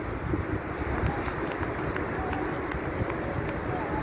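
Steady outdoor wind noise on the microphone, with a few light scattered taps and faint far-off voices.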